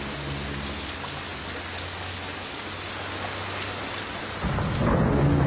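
Steady rain, then a sudden rumble of thunder about four and a half seconds in that stays louder to the end.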